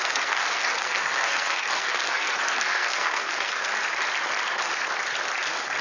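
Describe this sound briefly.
Audience applauding: steady, dense clapping from many hands, loud and even.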